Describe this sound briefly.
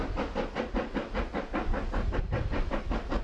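Toy train set.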